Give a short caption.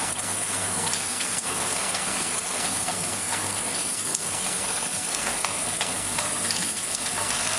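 GFZ-4 vial filling, stoppering and crimping machine running: a steady busy clatter of small ticks from the vials and moving parts, over a constant high hiss and a low hum that comes and goes.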